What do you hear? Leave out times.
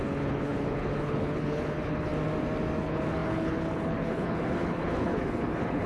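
Motorcycle engine running at light throttle, with steady wind rush on the microphone.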